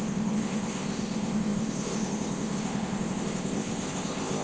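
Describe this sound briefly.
Industrial masala (spice) pulverizer running, belt-driven by electric motors: a loud, steady hum that swells slightly a couple of times.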